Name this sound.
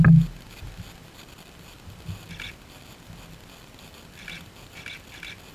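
puppies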